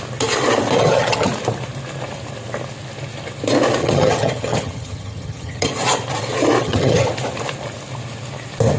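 A metal spoon stirring chicken karahi in a metal karahi pan, mixing in the yogurt just added, the sauce sizzling as it is turned over, in several rounds of stirring with short pauses. Near the end come two sharp knocks of metal on metal.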